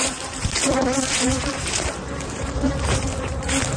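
Honey bees buzzing in flight around the hives, a steady hum, with a few faint clicks and taps.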